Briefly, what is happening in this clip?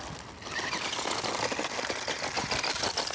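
Electric motor of a vintage Kyosho Raider 2WD radio-controlled buggy whining as it drives and speeds up and slows, its tyres crunching over loose gravel.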